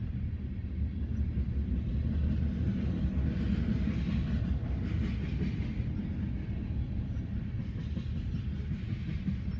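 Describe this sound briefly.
Freight train of tank cars rolling past with a steady low rumble and wheel clatter.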